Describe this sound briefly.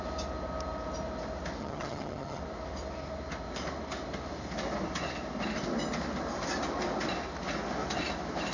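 Class 319 electric multiple unit running past, its wheels clicking over the rail joints above a steady rumble.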